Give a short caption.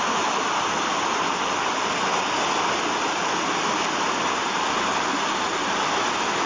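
Woodland brook rushing down over rock ledges in whitewater cascades: a steady, even rush of falling water.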